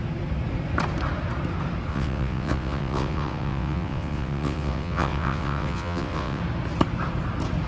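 Tennis ball struck by rackets in a relaxed baseline rally: a sharp pock roughly every two seconds, with softer ball bounces between. A steady low hum runs underneath.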